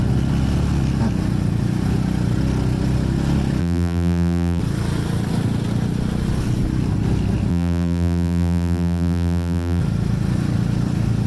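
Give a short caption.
A 125cc Coolster mini Jeep's small single-cylinder engine running steadily at an even speed while the mini Jeep drives, heard close up.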